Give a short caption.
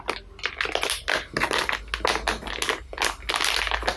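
Crinkly makeup-sponge packaging being torn and crumpled open.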